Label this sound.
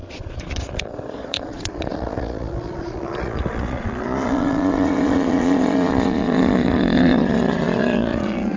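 model airplane engine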